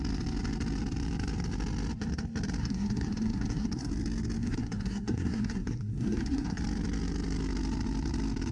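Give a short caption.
A car engine revved and held at a steady high rev, with rapid crackling from the exhaust as it spits flames.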